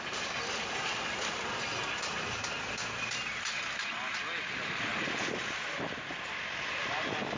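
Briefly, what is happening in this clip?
Busy street noise: people's voices talking over running vehicle engines and motorbikes.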